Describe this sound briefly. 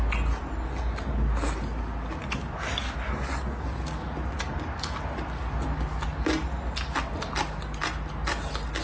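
Close-miked chewing and wet lip-smacking as braised pork belly and vegetables are eaten, with many short mouth clicks and a steady low hum underneath.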